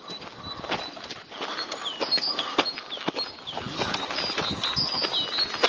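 Footsteps on a gravel-strewn dirt path, an irregular run of short scuffs, with small birds chirping repeatedly in the background.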